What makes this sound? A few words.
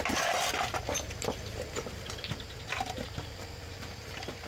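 metal tools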